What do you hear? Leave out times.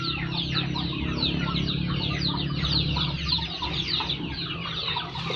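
Chickens clucking and cheeping continuously in their coops, a dense chatter of short high calls.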